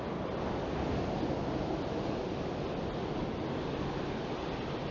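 Small surf waves breaking and washing up over the sand in a steady wash.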